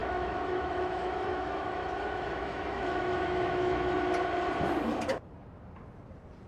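A single steady, horn-like tone held for about six seconds, then cut off suddenly.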